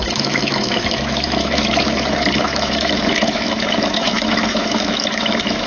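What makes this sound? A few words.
pouring juice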